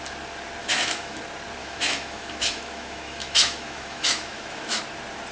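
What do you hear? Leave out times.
Sharp clicks and snaps from a thin marble-pattern sheet being worked with a cutter knife.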